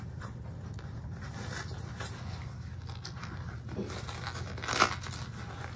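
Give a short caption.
Rustling, scraping and tearing noises of military field gear being handled close to the microphone, in short irregular bursts.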